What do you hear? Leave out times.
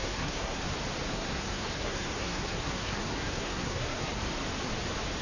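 Steady, even hiss of pink noise, the masking layer of a subliminal affirmation track.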